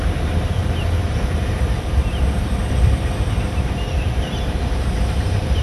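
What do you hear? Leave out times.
Steady low outdoor rumble with faint, scattered short bird chirps.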